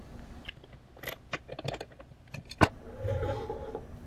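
A quick run of light clicks and taps of hard plastic and metal as a dovetail router bit is handled in its clear plastic case, with one sharper knock about three seconds in, followed by a soft rustle.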